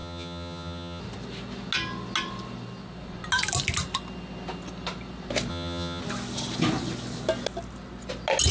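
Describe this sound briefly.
Wire balloon whisk beating eggs and sugar in a stainless steel bowl.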